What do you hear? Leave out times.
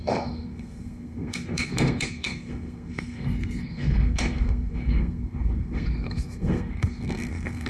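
Small metal clicks and scrapes of a flat-blade screwdriver turning an adjustment screw in a Yamaha Moto-4 350 carburetor body held in the hand.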